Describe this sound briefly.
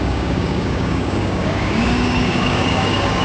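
Cutting torch hissing steadily as it cuts a hole down through galvanized sheet metal.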